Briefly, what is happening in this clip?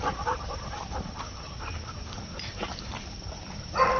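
Several dogs panting as they walk.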